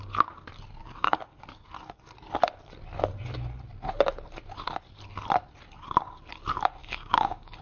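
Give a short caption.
Broken clay pieces being bitten and chewed close to the microphone: a rapid, irregular run of sharp crunches.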